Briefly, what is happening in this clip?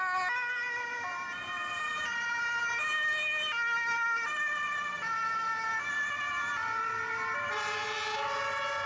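Two German fire engines, an HLF 20 rescue engine and a turntable ladder, sounding two-tone Martinshorn sirens. The two sirens run out of step, so their alternating high-low notes overlap, over the low rumble of the trucks.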